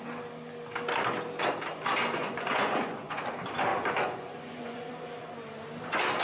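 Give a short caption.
Long-reach excavator working.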